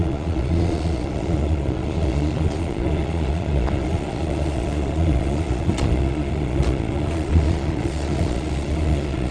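Passenger train running at speed, heard from inside the carriage: a steady low rumble with a few faint clicks.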